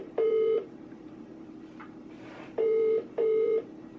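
Phone ringing tone played through the phone's speaker while an outgoing call waits to be answered: one short ring about half a second in, then a pair of short rings about three seconds in, in the British double-ring pattern.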